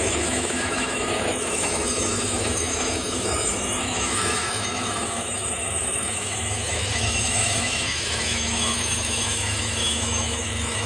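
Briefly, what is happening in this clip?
Construction-site machinery running.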